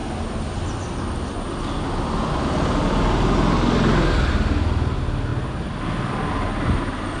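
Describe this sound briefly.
A large motor vehicle passes.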